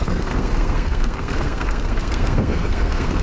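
Mountain bike riding fast down a dirt trail: tyres rumbling over the ground and the bike rattling and clicking over the bumps.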